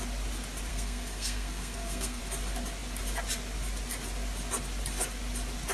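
Felt-tip pen writing on paper: faint, scattered scratches and ticks of the pen tip as block letters are drawn, over a low steady hum.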